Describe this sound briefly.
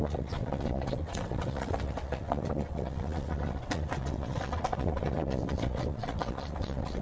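Steady rumble of a moving ferry mixed with wind buffeting the microphone on the open deck, with no horn or whistle sounding.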